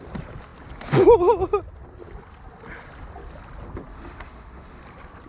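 Water slapping against a plastic kayak hull, with wind on the microphone. About a second in there is one short, loud call whose pitch wavers up and down.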